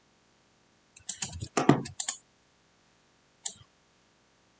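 Computer keyboard typing: a quick run of about a dozen keystrokes lasting just over a second, followed a little later by a single mouse click.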